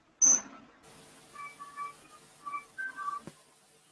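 A short sharp hiss about half a second in, then a few faint whistled notes, separate and at changing pitches, followed by a soft click.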